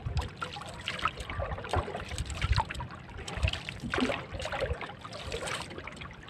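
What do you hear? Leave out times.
Sea water lapping and trickling against the hull of a small fishing boat.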